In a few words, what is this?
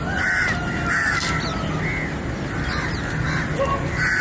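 crow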